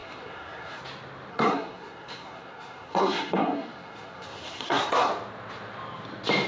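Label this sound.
shaker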